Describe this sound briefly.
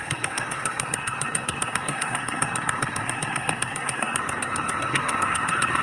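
Walking hand tractor's single-cylinder diesel engine running steadily while pulling a plough through field soil.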